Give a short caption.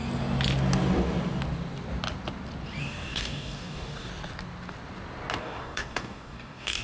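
Small tools and screws clicking and tapping during laptop disassembly, scattered throughout, with four brief, slightly rising whirs of a small motor.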